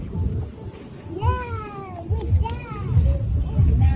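Two drawn-out, high-pitched vocal calls, each rising and then falling, the first about a second in and the second shorter, over a steady low rumble.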